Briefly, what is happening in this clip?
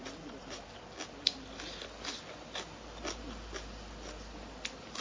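A person chewing a mouthful of raw bitter gourd (bitter melon), with repeated crisp crunches.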